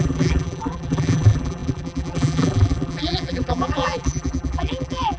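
Small motor scooter engine idling steadily, its even low putter running under people's voices.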